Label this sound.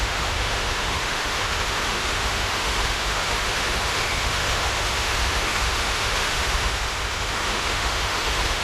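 waterfall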